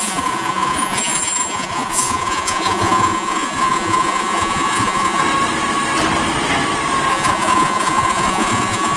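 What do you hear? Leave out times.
Automated side-loading garbage truck, a 2010 DaDee Scorpion, running with a steady high whine, with a few short air-brake hisses.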